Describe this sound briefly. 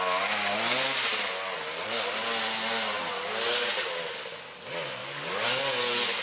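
Enduro dirt bike engine revving hard in repeated bursts under load on a steep climb, its pitch rising and falling several times.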